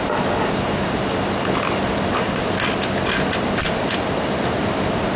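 Zorki 4 35mm rangefinder camera's mechanism clicking as its top-plate knobs are turned: a run of small, sharp mechanical clicks, with one louder click a little after three and a half seconds in.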